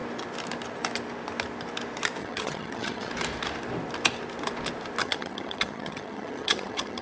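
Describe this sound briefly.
Small parts of a cassette deck's tape transport mechanism being handled and fitted back together: many irregular light clicks and ticks.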